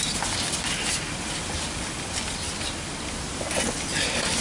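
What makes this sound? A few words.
knife cutting leather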